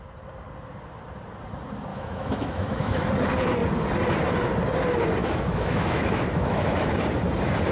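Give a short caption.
Two electric passenger trains passing through stations at speed, one after the other. The first runs by with a rushing rumble and a steady high whine and is cut off suddenly.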